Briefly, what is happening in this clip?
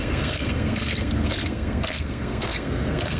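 A metal cooking pot being handled on a portable gas stove.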